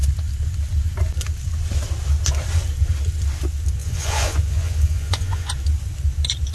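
Small handling sounds of raw chicken being pushed onto wooden skewers over a wooden cutting board: soft rustling and sliding with scattered sharp clicks, two of them standing out. A steady low rumble lies underneath.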